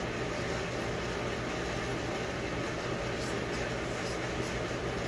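Steady low hum with an even hiss, unchanging throughout, the sound of a running appliance or room machinery.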